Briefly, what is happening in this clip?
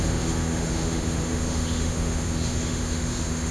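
Outdoor background: a steady low hum.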